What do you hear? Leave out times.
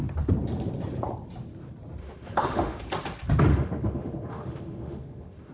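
Ninepin bowling alley: heavy balls rumbling along the lanes and knocking into pins.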